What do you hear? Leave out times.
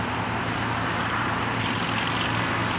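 Steady low drone with a hiss over it, no distinct events.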